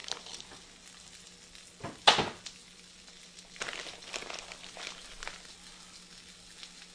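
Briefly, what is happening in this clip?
Plastic bag crinkling in bursts while shredded cheese is taken out and sprinkled by hand over fried tomatoes in a skillet, over a faint sizzle from the pan.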